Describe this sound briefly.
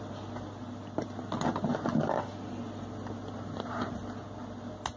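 Small clicks and knocks of a single-lever mixer tap's cartridge and a small tool being handled as the tap is taken apart.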